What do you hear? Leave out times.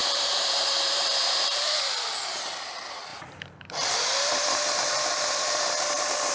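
Sun Joe SWJ803E 8-amp electric pole chainsaw running with a steady high whine while cutting an overhead branch.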